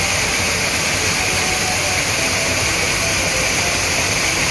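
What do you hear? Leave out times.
Small rock-garden waterfall.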